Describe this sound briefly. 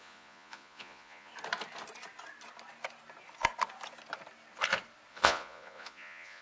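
Irregular plastic clicks and knocks of a K-cup coffee pod being handled and loaded into a Keurig 2.0 brewer.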